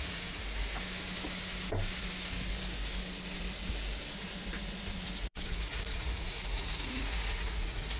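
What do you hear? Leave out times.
Chicken leg pieces sizzling steadily in hot oil and butter in a non-stick frying pan over a high gas flame.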